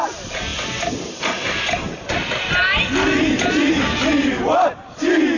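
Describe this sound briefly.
A group of high school soccer players in a pre-game huddle shouting together. First comes a swelling yell of many voices.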